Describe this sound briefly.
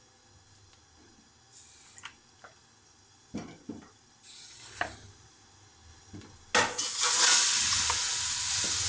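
Raw beef trotters being dropped into an aluminium cooking pot: a few faint clicks.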